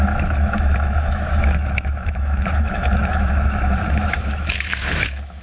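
A human-powered kinetic sculpture rolling down a concrete boat ramp and entering the water: a steady low rumble and rattle from the machine, then a rush of splashing water over the machine about four and a half seconds in, lasting about a second before the sound drops away.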